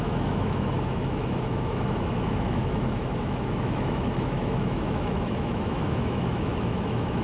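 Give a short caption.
Single-engine light aircraft's propeller engine droning steadily with wind noise, heard from inside the cockpit on final approach to landing.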